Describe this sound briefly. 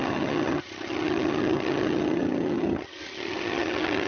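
Husqvarna SMR 630 supermoto's single-cylinder engine pulling away from a standstill and accelerating, its revs climbing and dropping again at each of several gear changes, heard from on the bike.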